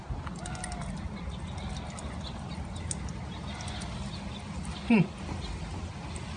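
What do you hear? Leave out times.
Metal clicks and clinks of a wrench working a screw plug loose on a water pressure-reducing valve.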